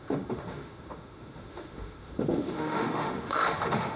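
A candlepin ball drops onto the wooden lane with a low thud about two seconds in and rolls with a building rumble, ending in a sharp clack near the end as it reaches the pins.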